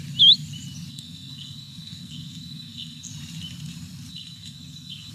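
Scarlet tanager flight call from a sound library recording: one short, upslurred note about half a second in, clearly the loudest thing. Behind it are faint, regularly repeated chirps and a steady low hum.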